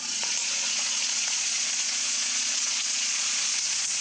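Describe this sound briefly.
Whole rock cod frying in an electric frying pan.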